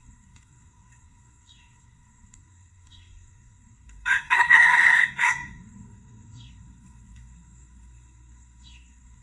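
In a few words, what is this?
rooster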